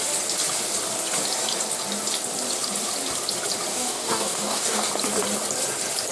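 Cold water running from a kitchen tap and splashing steadily over the lid of a Soffritto pressure cooker standing in a steel sink. The cooker is being quick-cooled to bring its pressure down.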